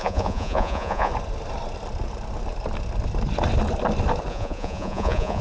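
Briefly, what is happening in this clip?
Canyon Nerve full-suspension mountain bike riding a rough, rocky trail: steady rumble of wind and tyre noise on the action-camera microphone, with frequent sharp rattles and clacks from the bike hitting rocks.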